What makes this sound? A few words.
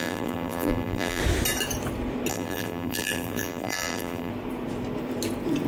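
cutlery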